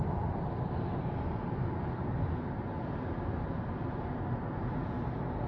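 Steady road and wind noise inside a Tesla electric car's cabin, cruising on the highway at about 58 mph.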